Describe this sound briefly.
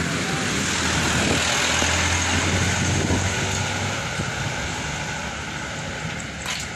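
Motor vehicle engines passing, the noise swelling and fading several times.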